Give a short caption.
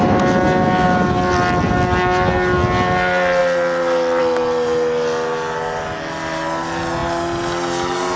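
Engine and propeller of a radio-controlled Hellcat scale model in flight.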